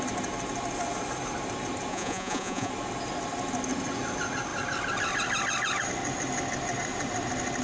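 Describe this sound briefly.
Metal lathe running while a single-point tool turns a metal rod, cutting off curly chips.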